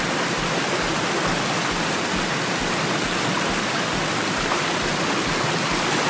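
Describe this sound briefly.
Yoro Falls' water pouring down in a steady, loud rush.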